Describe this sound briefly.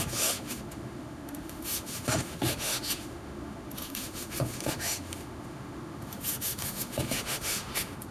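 Large chef's knife slicing through a seared steak on a wooden cutting board.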